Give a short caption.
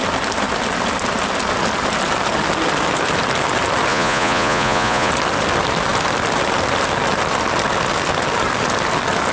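Heavy rain falling steadily on a plastic-sheet awning and muddy ground, with water streaming off the sheet's edge.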